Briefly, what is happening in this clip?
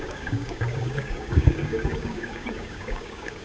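Scuba diver's exhaled air bubbling out of the regulator, recorded underwater.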